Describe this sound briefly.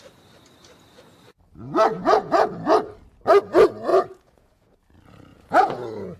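Calls from several animals in turn.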